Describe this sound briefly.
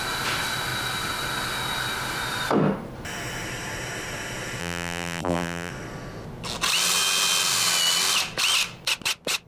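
DeWalt cordless impact driver with a countersink drill bit, boring holes in plywood. It runs in several whining stretches.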